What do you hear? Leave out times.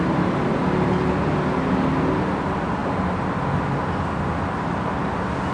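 Steady low background rumble with a faint constant hum, with no distinct events.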